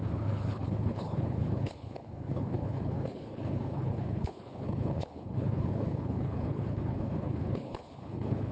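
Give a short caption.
Loud, distorted street-battle noise: dense, rapid gunfire with several sharp, heavy bangs.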